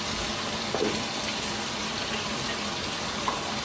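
Pork frying in soy sauce in a wok, a steady sizzle, with a few light clicks as jars and containers are handled about a second in and again near the end.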